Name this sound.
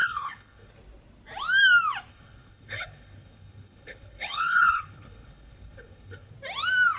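kitten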